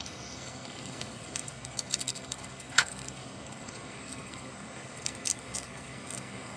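Plastic bag of tortilla chips crinkling and crisp tortilla chips being crunched: a scatter of sharp crackly clicks, the loudest about two and a half seconds in and another cluster near the end, over a low steady hum.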